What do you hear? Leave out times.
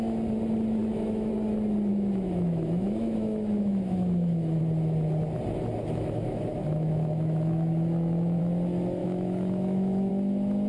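Honda Civic EK4's four-cylinder engine, heard from inside the cabin while it is driven hard on track.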